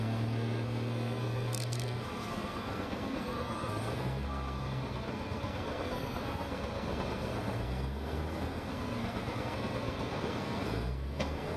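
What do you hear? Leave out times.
Cat 725 articulated haul truck's diesel engine running and revving, its pitch rising and falling as the bed is raised to dump the load.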